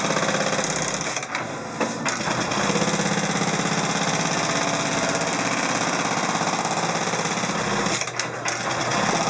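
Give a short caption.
Juki AMS-221EN-3020 computer-controlled pattern sewing machine stitching at speed, a rapid, steady needle clatter as the clamp frame carries the straps under the needle.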